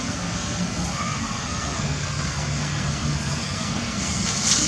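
Steady low engine-like rumble, as of a motor vehicle running, with a brief higher hiss near the end.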